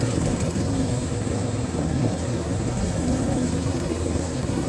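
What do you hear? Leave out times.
Riding lawn tractor's engine idling steadily, left running unattended, with a thin steady high whine above the low hum.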